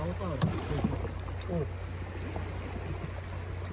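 Low voices in the first two seconds and a single sharp click a little over half a second in, over steady low wind and water noise.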